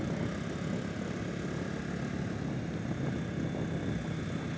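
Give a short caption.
Vehicle engine running steadily on the move.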